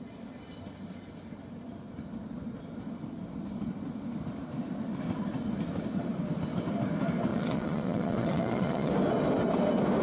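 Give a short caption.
A two-car vintage Chicago elevated electric train approaches, passes close by and draws away.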